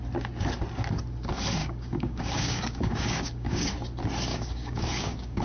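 Gloved hands handling a white cardboard box: a run of short scraping, rubbing swishes of cardboard, with a few light knocks as it is turned and set down.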